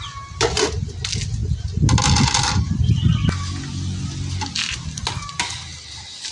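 Clinks and knocks of plates and cooking pots being handled while food is dished up, with a short scraping rattle about two seconds in and a sharp single clink a little later.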